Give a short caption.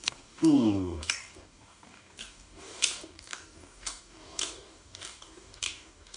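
Grilled crocodile being torn apart by hand and chewed, with many short sharp crackles and crunches from the crisp skin and meat.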